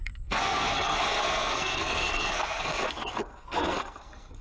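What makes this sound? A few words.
ice auger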